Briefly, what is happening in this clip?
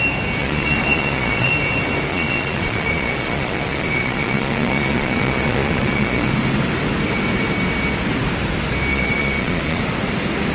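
Cat 2C5000 LPG forklift's engine running as it is driven around, with a high warning beeper sounding on and off.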